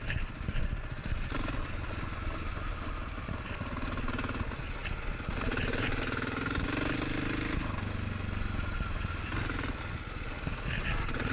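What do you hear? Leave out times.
KTM 450 dirt bike's single-cylinder four-stroke engine under way on a rough track, its revs rising and falling as the throttle is worked. Occasional knocks come through from the bike over the rough ground.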